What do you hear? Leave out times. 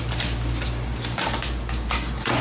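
A deck of tarot cards being shuffled by hand, cards slipping from one hand to the other in quick, irregular soft clicks.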